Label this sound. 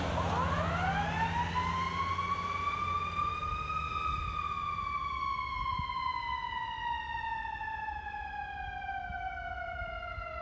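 fire truck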